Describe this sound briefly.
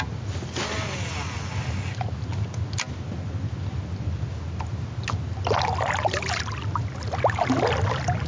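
Small waves lapping at a fishing kayak's hull with light wind, and scattered clicks and knocks on the kayak.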